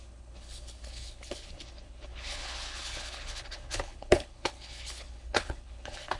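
Handling of a boxed K-pop album's cardboard and paper packaging: a soft sliding rustle, then several light knocks and clicks, the sharpest nearly four and a half seconds in.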